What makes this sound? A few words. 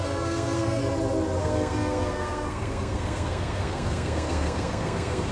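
freight train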